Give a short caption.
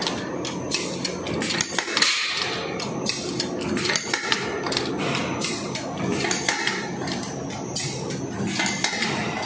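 Paper cake tray forming machine running, a dense, steady clatter of clicks and knocks from its feeding and forming mechanism as it turns out pleated paper cups.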